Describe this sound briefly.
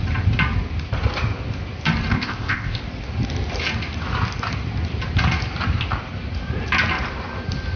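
Whole spices (cardamom, mace and fennel) crackling and sizzling in hot coconut oil and ghee in a large cooking pot. Irregular pops go on throughout over a low steady rumble.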